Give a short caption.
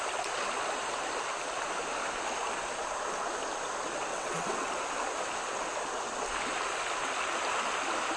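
River water flowing steadily over shallows in a constant rush.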